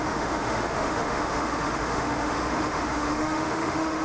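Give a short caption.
Deutz-Fahr tractor's diesel engine running steadily while towing an off-road vehicle out, its note rising and easing off a little at times.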